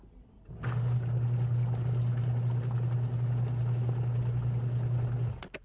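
Top-loading washing machine agitating soapy water: its pulsator motor starts about a second in, hums steadily as the water churns, and stops near the end, the usual on-off stroke of a wash cycle. The motor is now turning the pulsator normally after its faulty capacitor was replaced. Two sharp clicks follow the stop.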